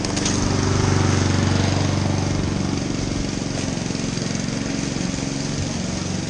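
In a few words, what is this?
small engine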